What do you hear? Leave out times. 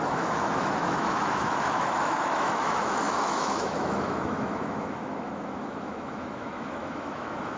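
Airbus A320-214 passing low overhead on approach with its landing gear down: the steady noise of its two CFM56-5B turbofan engines and airframe, with slowly sweeping tones as it passes.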